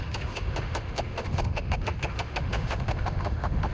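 A small jack (jurel) held out of the water close to the microphone, making a rapid, steady train of clicks.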